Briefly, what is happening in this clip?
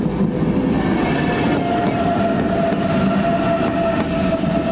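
VR double-deck InterCity push-pull train, driving trailer leading and Sr2 electric locomotive pushing at the rear, running past along the platform.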